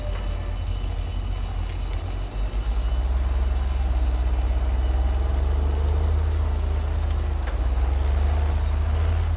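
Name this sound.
engine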